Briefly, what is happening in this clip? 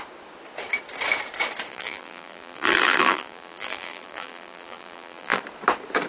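Small makeup items and containers being picked up and set down in clear plastic organizer bins: irregular clicks, taps and short rustles.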